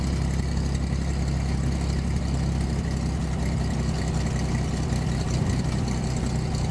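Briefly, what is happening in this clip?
Light aircraft's engine and propeller running at low taxi power, heard from inside the cabin.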